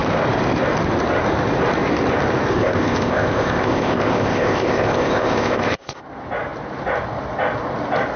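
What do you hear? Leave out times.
Lionel Reading T1 4-8-4 O-gauge model steam locomotive and its train running on three-rail track.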